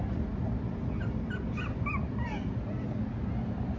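Pomeranian puppy whimpering: a quick run of about five short, high whines, some falling in pitch, starting about a second in. A steady low hum lies underneath.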